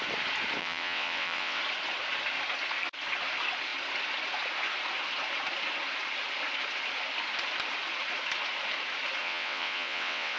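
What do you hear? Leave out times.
Water rushing steadily through a culvert pipe, a constant even wash of flowing water.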